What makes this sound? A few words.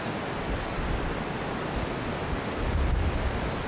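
wallcreeper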